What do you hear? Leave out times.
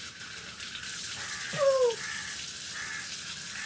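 Steady hiss of running water.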